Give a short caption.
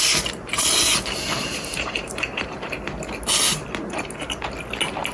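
Close-up eating sounds.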